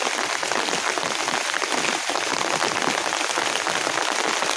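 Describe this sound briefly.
Steady rain falling on a rice paddy and the banana leaves and grass around it: an even hiss, thick with the ticks of close drops hitting leaves.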